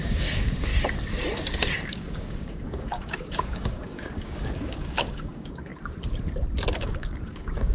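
Wind buffeting the microphone and water lapping around a small outrigger boat, with scattered light clicks and taps. The low wind rumble grows stronger near the end.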